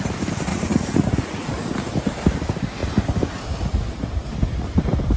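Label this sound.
snow sliding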